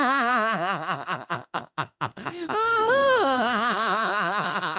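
A person laughing in repeated short bursts of chuckling, broken up with brief gaps about two seconds in before a longer run of laughter.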